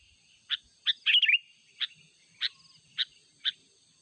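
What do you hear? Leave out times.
Sooty-headed bulbul calling.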